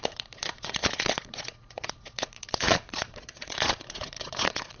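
A foil trading-card booster pack wrapper crinkling and tearing open in the hands. The crackles come thick and irregular, with the loudest about three and four seconds in.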